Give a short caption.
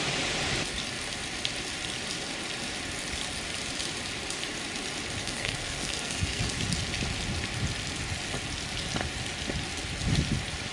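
Steady rain-like patter of water dripping, with many small separate drip clicks, from melting snow in sunshine.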